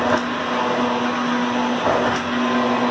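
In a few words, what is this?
metal shaper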